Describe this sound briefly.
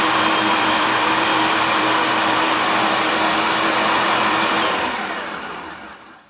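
Food processor grinding Oreo cookies to fine crumbs.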